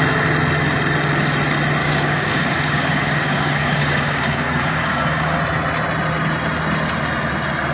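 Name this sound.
tractor engine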